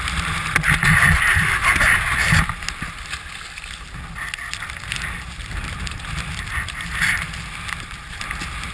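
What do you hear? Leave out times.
Water splashing and sloshing around a Zodiac inflatable boat's hull as it is pushed off through slushy brash ice.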